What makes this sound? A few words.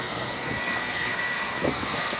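jet airliner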